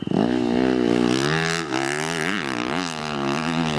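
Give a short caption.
Suzuki RM-Z250 dirt bike's single-cylinder four-stroke engine being ridden hard, revving up and down with the throttle, rising and falling in pitch.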